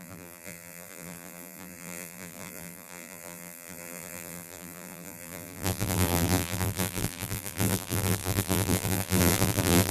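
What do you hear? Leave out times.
Boomer Fireworks Whistling Color Cuckoo ground fountain burning, a dense steady crackle and hiss of sparks; the whistle it is named for never sounds.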